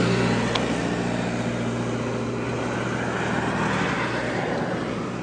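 An engine running steadily somewhere off-picture, a low unbroken drone.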